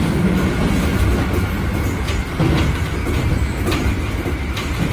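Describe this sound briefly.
Keio 7000 series electric train running along the line: a steady rumble of wheels on rail with scattered clicks over the rail joints.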